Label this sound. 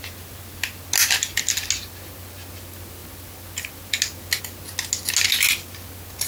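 utility knife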